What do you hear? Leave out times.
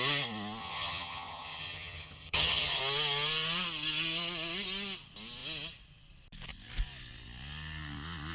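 Motocross bike engines revving hard and falling back through gear changes as the bikes ride past on the dirt track, swelling loud several times as they come close and fading as they move off.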